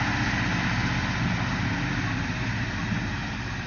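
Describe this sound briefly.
Mitsubishi Fuso tractor unit's diesel engine, a big non-turbo engine, pulling a low-loader trailer past at close range.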